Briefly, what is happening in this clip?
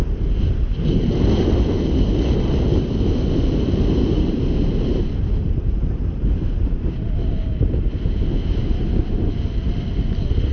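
Heavy wind buffeting the microphone of a paraglider pilot's camera in flight, a steady low rumble.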